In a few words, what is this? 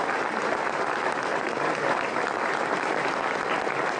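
applause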